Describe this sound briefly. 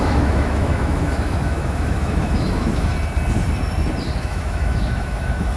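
BNSF freight train approaching behind its lead SD70ACe diesel-electric locomotive, a steady low engine rumble.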